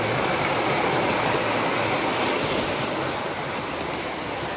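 Electric large-scale model train running along its track: the steady rolling noise of the locomotive and cars on the rails, a few faint ticks about a second in, getting a little quieter over the last couple of seconds as it moves away.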